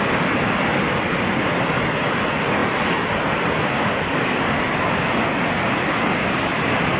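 White water rushing and churning over waterfall rapids, a steady, even rush with no breaks.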